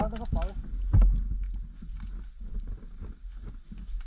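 A short shouted call, then a heavy knock about a second in, followed by scattered crackles and clicks over a steady low rumble.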